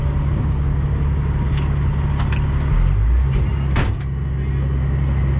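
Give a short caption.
Fire truck diesel engine idling steadily with a few sharp clicks, heard from the cab of a 2003 Pierce Dash.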